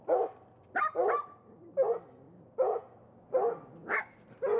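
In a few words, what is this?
dog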